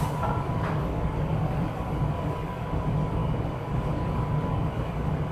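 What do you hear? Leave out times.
Steady low mechanical drone of commercial kitchen equipment.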